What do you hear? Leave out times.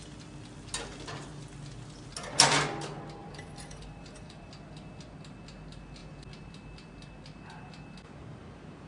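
Metal tongs and a baking tray clinking and clattering against the wire rack of a countertop electric oven, over the oven's steady low hum.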